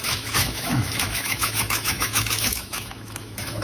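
Large kitchen knife sawing back and forth through the spiny shell of a cooked king crab, a quick run of rasping, scraping strokes that eases off about three seconds in.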